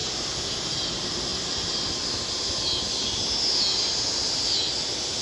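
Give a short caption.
A steady chorus of insects, like crickets, shrilling high.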